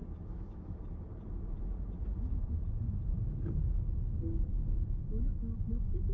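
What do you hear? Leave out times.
Road noise of a car driving slowly through city streets, heard from inside: a steady low rumble from the engine and tyres, with faint voices in the background.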